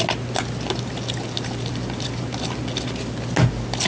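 Glossy Mosaic football trading cards being flipped one at a time in the hand: a few light clicks of card against card, the sharpest about three and a half seconds in.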